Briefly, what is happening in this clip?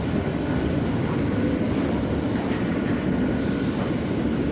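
GHD Hartmann Automat PP 30 pillow packaging (flow-wrap) machine running: a dense, steady mechanical rumble of belts and drives with a faint steady whine.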